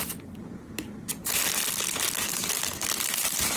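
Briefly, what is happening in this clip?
A translucent packing wrapper being crinkled and pulled open by hand.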